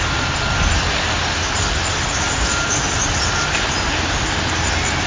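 Steady low rumble of a distant LDH diesel-hydraulic locomotive approaching, with short high bird chirps over it.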